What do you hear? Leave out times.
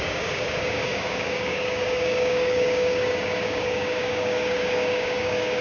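Jet airliner engines running, heard as a steady noise.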